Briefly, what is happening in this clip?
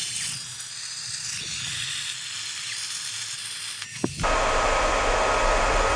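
Xtreme CNC plasma table's torch cutting 6 mm steel plate: a steady high hiss of the arc and air jet, broken by several short, sharp clicks.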